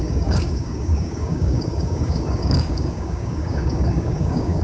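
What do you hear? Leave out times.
ATR 72-500's turboprop engine and propeller heard through the cabin window while the aircraft moves on the ground: a steady low drone, with a few short clicks and rattles.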